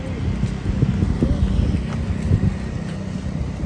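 Street traffic with wind buffeting the microphone in an uneven low rumble, and faint voices in the background.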